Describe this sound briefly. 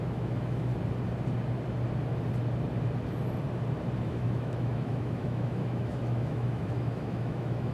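Kyushu Shinkansen train heard from inside the passenger car, running with a steady low hum and rumble as it slows into a station.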